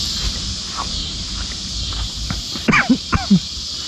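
Steady high insect chorus. About three seconds in, a person gives three short coughs.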